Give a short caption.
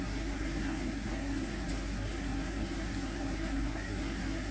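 Steady mechanical hum with one constant tone and an even hiss, like a fan or household appliance running, with faint scattered ticks.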